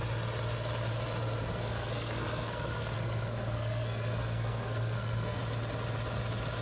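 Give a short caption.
Diesel engine of farm harvesting machinery running at a steady speed, with a constant low hum and mechanical rattle that do not change in level.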